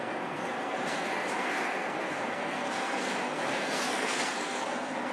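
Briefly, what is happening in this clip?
Cabin noise of a Scania K230UB bus under way: its 9-litre five-cylinder diesel and ZF 6HP502C automatic gearbox running.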